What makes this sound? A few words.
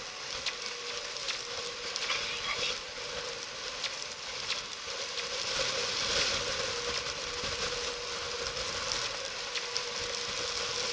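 wind and water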